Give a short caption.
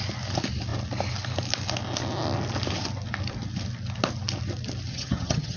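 Plastic courier mailer bag crinkling and crackling in irregular small clicks as it is pulled and picked at by hand, trying to get it open.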